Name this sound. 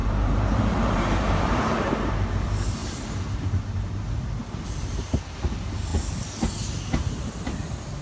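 train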